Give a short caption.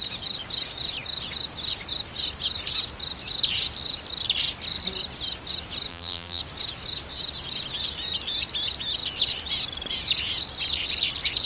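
Small birds chirping and twittering, many short calls, with a steady high whine and a low hum underneath.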